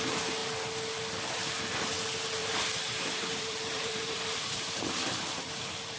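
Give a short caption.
Chicken pieces with onions and spices frying in a clay pot while a spatula stirs them: a steady sizzling hiss with scraping strokes.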